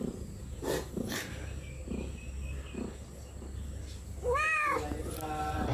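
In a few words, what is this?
cat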